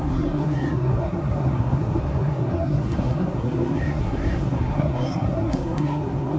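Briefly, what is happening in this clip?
A steady, low engine-like drone with a constant hum, and a few faint short high-pitched tones over it.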